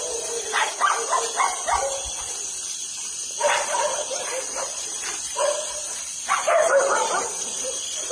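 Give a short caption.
Dogs barking and whining again and again.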